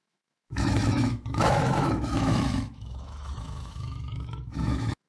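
A tiger roaring: a loud roar starting about half a second in, broken briefly, then a quieter stretch and a last short roar that cuts off suddenly.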